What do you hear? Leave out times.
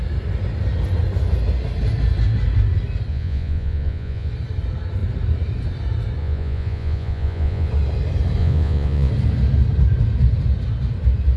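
Double-stack intermodal freight train rolling slowly past, its wheels and cars making a steady low rumble on the rails, with faint high brake tones above it; the train is braking.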